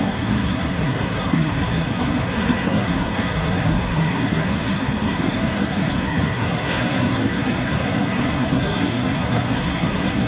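Locomotives standing at a station platform: a steady low engine hum with faint high steady tones above it, and short hisses about two and a half and six and a half seconds in.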